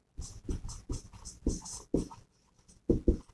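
Marker pen writing on a whiteboard: a run of short, irregular, faint scratching strokes.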